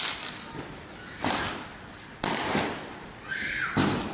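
Fireworks exploding: three sharp bangs, about one and a half seconds in, two and a half seconds in and four seconds in, each trailing off in a crackling hiss.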